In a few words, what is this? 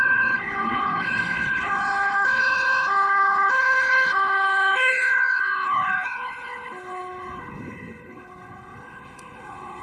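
siren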